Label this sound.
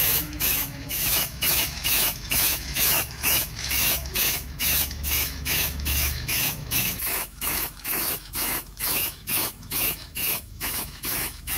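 spray can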